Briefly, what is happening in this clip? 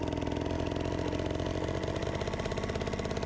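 Small two-stroke trial motorcycle engine running as the bike is ridden slowly, its pitch rising and falling again and again with the throttle.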